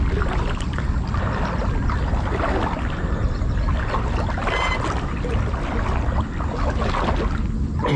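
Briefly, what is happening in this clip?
A hooked snakehead splashing at the surface of shallow weedy water as it is reeled in.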